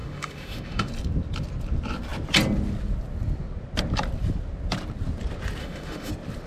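Filleting knife slicing and scraping along the bones of a small snapper on a plastic cutting board: scattered clicks and scrapes, the sharpest about two and a half and four seconds in, over a low rumble of wind on the microphone.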